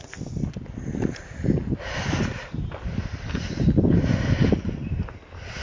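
Footsteps on a dry, stony dirt track with the rumble and knocks of a handheld camera being carried and tipped downward, coming irregularly.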